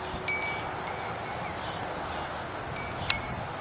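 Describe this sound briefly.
Short, high chiming tones ring now and then at the same few pitches over a steady background hiss.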